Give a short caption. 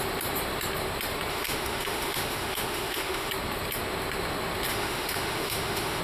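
A knife blade striking and stripping a long bamboo pole to clean off its side shoots.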